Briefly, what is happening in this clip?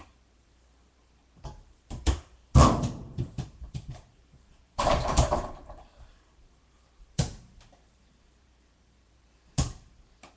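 A small ball bouncing and knocking against a door-mounted mini basketball hoop and the door, in a string of irregular thuds and knocks.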